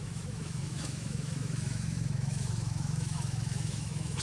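An engine running steadily: a low, even hum that grows a little louder in the middle.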